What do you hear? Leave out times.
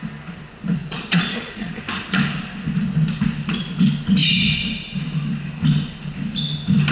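Squash rally.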